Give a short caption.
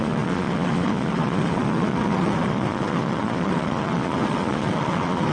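Steady rush of wind and breaking surf.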